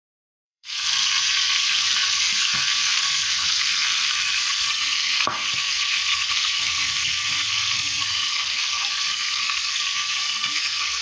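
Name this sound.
kitchen hiss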